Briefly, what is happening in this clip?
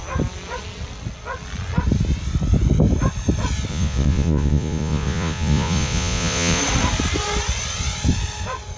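Blade Fusion 360 electric RC helicopter in flight overhead: a steady high whine from its motor and rotor, swelling and fading several times as it moves around the sky. Gusts of wind rumble on the microphone.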